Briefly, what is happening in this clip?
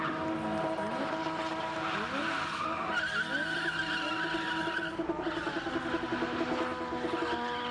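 BMW E30 engine held at high revs while it spins its rear tyres, with tyre screech over it. The revs dip and climb back several times.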